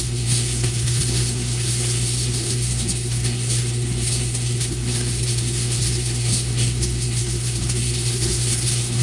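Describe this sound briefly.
Sausage sizzling steadily in a frying pan over a low steady hum, with a plastic spatula stirring and scraping the pan and a few short knocks against it.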